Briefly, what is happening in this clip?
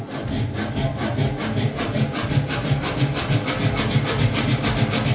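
Béché air power hammer running.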